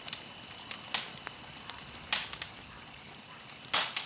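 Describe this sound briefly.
Ambient nature sound bed: a steady rushing hiss with many irregular sharp crackles and pops scattered through it, and two faint steady high tones above.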